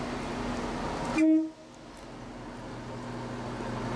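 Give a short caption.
ScotRail Class 170 Turbostar diesel multiple unit approaching and drawing alongside the platform.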